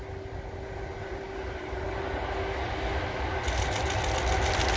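Electric-locomotive-hauled container freight train approaching, its running noise growing steadily louder with a steady hum. About three and a half seconds in, a rapid, even clicking of wheels on the rails sets in.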